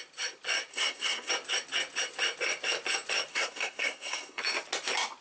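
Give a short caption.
Aluminium moka pot's upper chamber being unscrewed from its boiler.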